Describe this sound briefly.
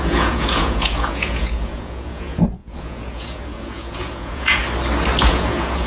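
A wooden herb box is handled on a bamboo mat and its hinged lid is opened, giving scattered wooden taps, rubbing and scraping.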